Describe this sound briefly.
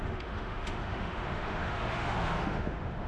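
Wind rumbling on the microphone of a handlebar- or helmet-mounted action camera as a bicycle rolls along a paved street, with small ticks and rattles throughout.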